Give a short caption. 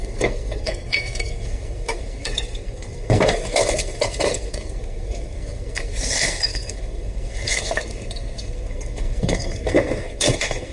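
Irregular sharp clinks and knocks of hard objects striking together, over a faint steady low hum.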